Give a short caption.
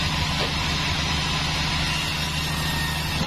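A Taiwan-made 36-inch vertical band sawmill runs steadily with a low motor hum while its blade saws lengthwise through a village-grown teak log. The hiss of the cut brightens and fades a few times as the log is fed through.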